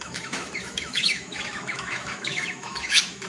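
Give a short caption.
Budgerigars chirping and chattering nonstop in rapid, high, short calls, with a few sharp clicks.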